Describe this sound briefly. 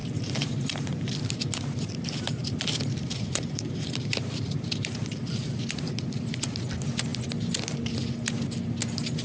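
Slime being squished, with many small sharp clicks and pops over a steady low background rumble.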